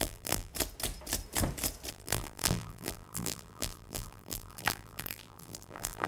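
A scale scraper rasping over a sea bream's skin in quick repeated strokes, about five a second, as the scales come off.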